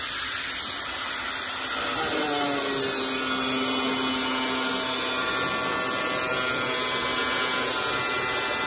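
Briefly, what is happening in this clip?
Electric angle grinder cutting a metal sheet with an abrasive disc.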